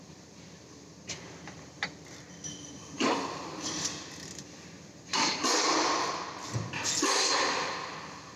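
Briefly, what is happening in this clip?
Intermittent clicks, knocks and clatter of hands-on work with tools and parts.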